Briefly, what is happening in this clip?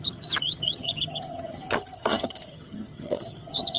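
Birds chirping in quick runs of short falling notes.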